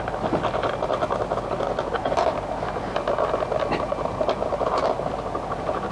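Phillips screwdriver undoing the small screws of a plastic radio-transmitter case: a dense run of small clicks and scratches of the tip and screw turning, with sharper clicks about two and four and a half seconds in.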